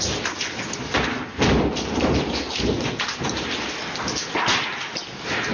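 Apartment building shaking in a strong earthquake: a continuous rumble and rattle with many knocks and thuds as chunks of ceiling plaster fall onto a hallway floor and a tall cabinet and its door sway and knock.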